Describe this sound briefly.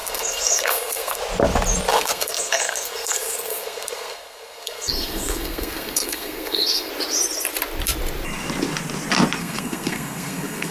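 Scattered clicks and knocks of hands handling a motorcycle's handlebar controls and a helmet, over a low hiss with faint, short high chirps in between.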